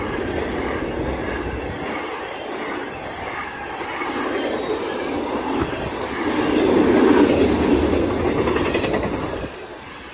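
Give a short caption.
BNSF double-stack intermodal train's well cars rolling past at speed.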